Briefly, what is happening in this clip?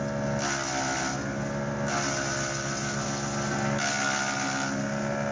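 Drum wood chipper running under load as pine branches are fed in.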